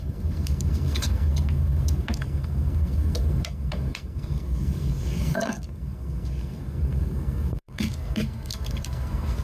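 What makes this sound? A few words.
digging tool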